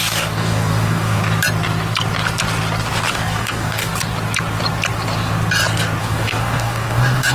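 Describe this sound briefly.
Close-up eating sounds: crisp deep-fried mackerel and lettuce being chewed and crunched, with many short clicks and smacks and a spoon tapping the plate. A steady low hum runs underneath.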